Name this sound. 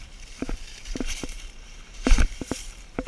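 footsteps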